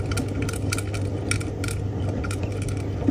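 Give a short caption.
Zanussi ZWF16581W front-loading washing machine in its main wash: the drum motor gives a steady low hum while the wet laundry sloshes as it tumbles. Frequent light clicks and rattles run through it as items knock against the drum and door glass.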